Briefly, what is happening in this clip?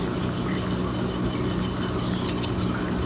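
Steel knife blade being stroked back and forth over a wet Wakasa awasedo Japanese natural finishing stone: a faint, irregular scraping with small ticks over a steady low hum.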